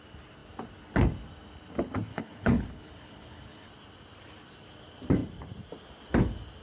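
Car door on a Chevrolet Aveo being shut and opened repeatedly: four solid, dull thuds with lighter latch clicks between them. The door edge carries newly fitted rubber sealing strip, meant to make it close solidly and quietly.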